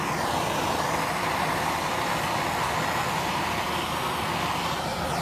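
Plumber's gas blowtorch burning with a steady rushing hiss as its flame heats solder paint on a steel car body panel, tinning the panel before lead loading. Its tone sweeps downward once at the start and again near the end.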